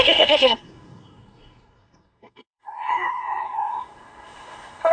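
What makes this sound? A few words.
goat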